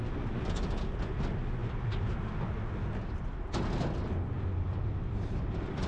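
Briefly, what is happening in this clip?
Wind buffeting an action camera's microphone while cycling, a steady low rumble, with scattered clicks and rattles from the bike as it rolls over a metal-plate bridge deck.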